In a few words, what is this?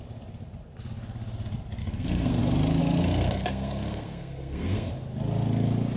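engine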